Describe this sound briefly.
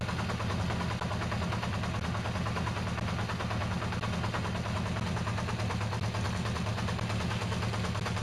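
Honda CB400 Four's air-cooled inline-four engine idling steadily with its four carburettors out of balance. The beat is hard and pulsing, so that it sounds like a diesel engine.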